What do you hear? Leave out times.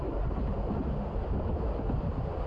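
Vale of Rheidol Railway narrow-gauge steam train running, heard from an open-sided carriage: a continuous rolling rumble and rattle of the carriages on the line.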